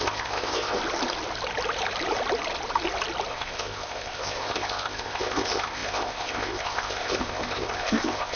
The Seine river is now large and alive, 140 km after the spring. This of fish river is very endearing, clear water, beautiful green trees. It's a bucolic place.